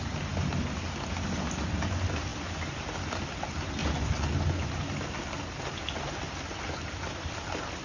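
Steady rain falling outside, a continuous even hiss of raindrops on the ground.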